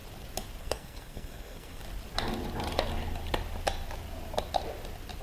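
Hard plastic toy horse figure and its clear plastic wings being handled: light, scattered plastic clicks and taps. A louder rustling handling noise comes in around two and a half seconds in and fades a second or two later.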